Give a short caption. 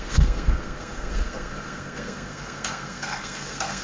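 Sliced onions frying in oil in a pan, with a metal spoon stirring and scraping against the pan in short strokes.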